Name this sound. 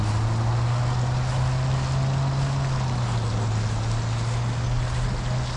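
engine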